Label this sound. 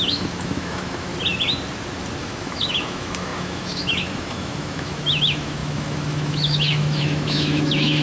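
bird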